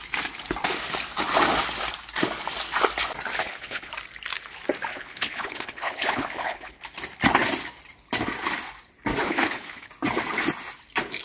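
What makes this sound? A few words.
water splashing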